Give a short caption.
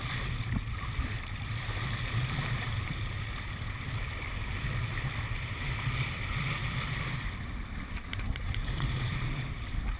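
Water rushing and splashing past a kiteboard planing across lake chop, with wind rumbling on a helmet-mounted GoPro, and occasional louder splashes of spray.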